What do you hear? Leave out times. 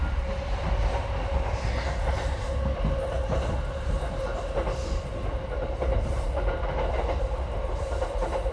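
Battery-powered toy train running on plastic track: a steady electric-motor whine with wheels clattering.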